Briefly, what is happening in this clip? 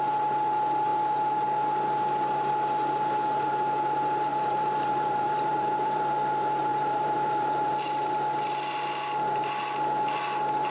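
Slow-running belt sander with a steady whine.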